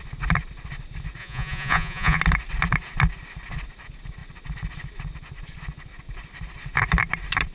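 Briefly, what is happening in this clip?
Mountain bike descending a rough dirt singletrack, picked up by a helmet-mounted camera: runs of loud rattling and clatter from the tyres and bike over the bumpy trail, with quieter rolling stretches between them.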